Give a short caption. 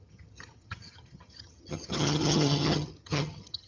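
Domestic cat eating soft food from a plate, close up: a run of small wet chewing and licking clicks.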